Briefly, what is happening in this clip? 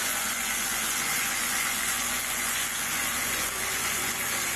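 CNC vertical milling machine cutting metal: the spindle runs steadily as the cutter works the part, with flood coolant spraying onto the cut, one even, unbroken machine noise.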